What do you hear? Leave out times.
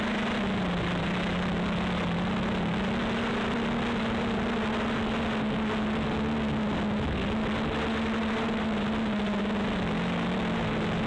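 Multirotor drone's motors and propellers, heard loud and close from a camera mounted on the craft.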